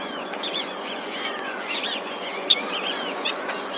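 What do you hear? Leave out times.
Many birds calling at once: a dense, unbroken chorus of short hooked chirps over a steady hiss, with a few sharp clicks.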